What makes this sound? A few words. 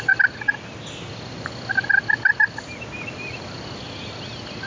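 turkey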